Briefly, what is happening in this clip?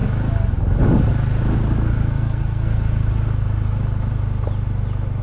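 Motorcycle engine running steadily at an even pitch while riding.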